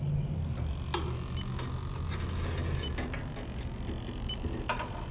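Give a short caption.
A few light clicks and taps of a hand and arm moving inside an outdoor air-conditioner condensing unit, over a low steady rumble.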